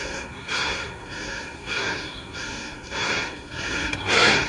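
A man panting out of breath after running: quick, hard breaths, roughly two a second, growing louder near the end.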